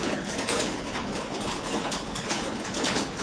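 Hailstones falling and clicking on hard surfaces: a dense, irregular patter of sharp clicks over a steady hiss.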